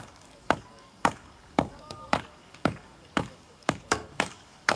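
Tall wooden rammers pounding raw, unmixed earth inside timber formwork as a rammed-earth wall is built up: a run of sharp thuds, about two a second, from men tamping in turn.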